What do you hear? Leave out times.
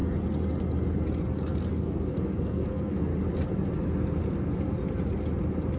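Steady drone of an Airbus A321-200's jet engines and rushing air heard inside the passenger cabin, with a constant low hum underneath.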